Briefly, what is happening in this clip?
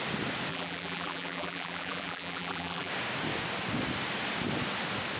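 Ocean surf breaking on a beach: a steady, unbroken wash of waves.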